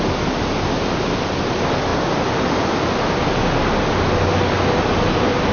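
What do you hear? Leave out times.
Steady rushing of water from a nearby creek and falls.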